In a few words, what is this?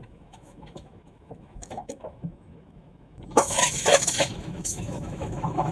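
tsunami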